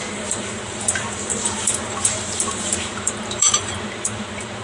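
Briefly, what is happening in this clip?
Light, scattered clinks and taps of fingers and a bitter gourd against plates while the gourd is stuffed by hand with spiced potato filling.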